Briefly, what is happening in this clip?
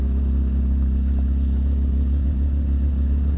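Suzuki GSX-R750 SRAD sport bike's inline-four engine running at a steady, even note while riding slowly over a gravel road, with a haze of tyre-on-gravel and wind noise.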